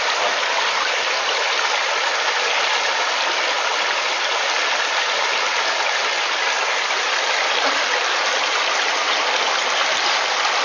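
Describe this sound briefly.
Steady rushing of a shallow stream running over rocks.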